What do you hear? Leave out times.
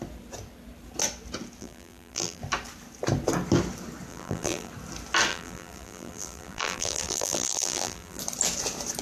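Fluffy glitter slime kneaded, poked and stretched by hand: scattered small wet clicks and squishes.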